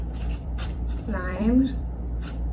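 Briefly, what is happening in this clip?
Permanent marker scratching in short strokes on a foam cup as numbers are written around its rim. A woman's voice speaks two short words between the strokes.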